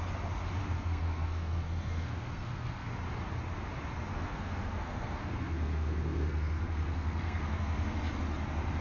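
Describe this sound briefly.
Steady low rumble of motor traffic.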